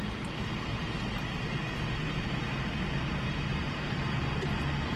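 Steady low hum of a car interior, with a short sharp click right at the start and a faint tick about four and a half seconds in.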